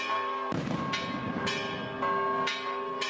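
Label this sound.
church bell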